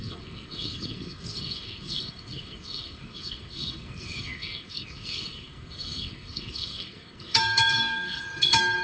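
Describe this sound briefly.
Birds chirping.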